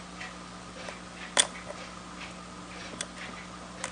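Small sharp clicks of steel tweezers against a tiny screw and the battery cover of a quartz watch movement as the screw is worked out, one clearly louder click about one and a half seconds in, over a faint steady hum.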